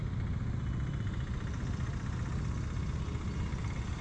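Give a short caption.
Royal Enfield Classic 350's single-cylinder engine running at steady road speed under a heavy, even rush of wind noise.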